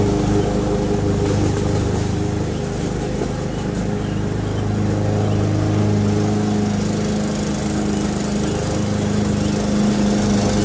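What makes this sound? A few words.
lawn mower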